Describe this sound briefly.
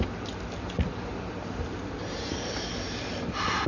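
People eating rice by hand from steel plates.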